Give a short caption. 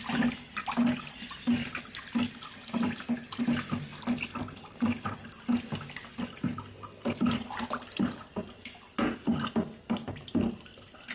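Oil, ethanol and lye solution being stirred by hand with a long plastic stick in a plastic tub: continuous sloshing and swishing, with repeated light knocks of the stick against the tub, as the liquid-soap batch is mixed to saponify.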